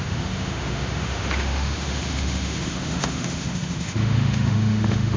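Traffic engine noise: a motor vehicle engine running, joined by a louder, steadier engine hum about three and a half seconds in. A few sharp metal clinks of utensils on pots near the end.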